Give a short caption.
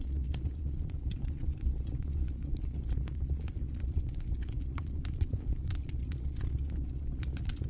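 A wooden cooking stick stirring and scraping dry maize flour in a metal sufuria, heard as scattered sharp clicks and crackles over a steady low rumble.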